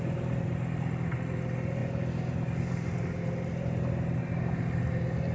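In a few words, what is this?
boat engine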